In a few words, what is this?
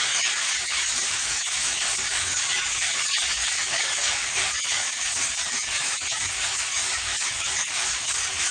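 hammer, sanding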